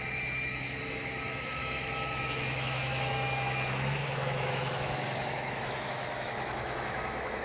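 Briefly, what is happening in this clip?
Heavy truck's diesel engine running steadily.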